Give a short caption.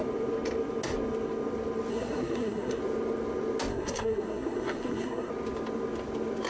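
Steady machine hum of small fans and electrical equipment, holding several constant tones, with a few sharp clicks from equipment being handled.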